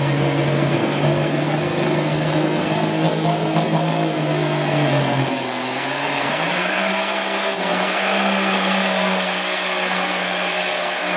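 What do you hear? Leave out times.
Diesel semi truck engine working hard under heavy load as the rig pulls a weight-transfer sled. The engine note runs steady.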